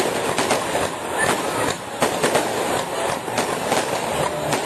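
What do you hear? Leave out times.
Fireworks going off in a dense, continuous barrage of crackles and bangs.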